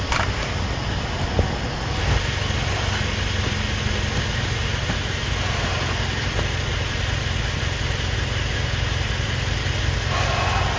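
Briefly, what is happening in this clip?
A pickup truck's engine idling, a steady low sound that runs on unchanged.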